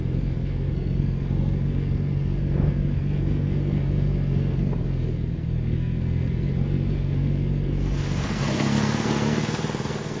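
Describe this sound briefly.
BMW R1150GS's boxer twin through a Staintune aftermarket exhaust, riding past on a gravel track several times. The engine note swells as the bike comes close and falls as it passes.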